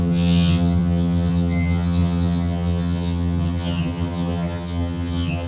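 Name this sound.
songbirds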